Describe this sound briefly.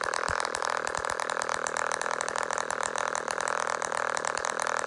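Webra Speed 61 two-stroke model glow engine running steadily, a loud fast buzz that holds an even speed throughout.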